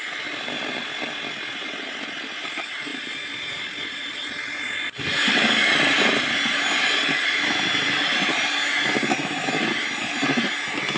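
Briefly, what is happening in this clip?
Electric hand mixer whirring as its two wire beaters whisk cake batter in a steel bowl.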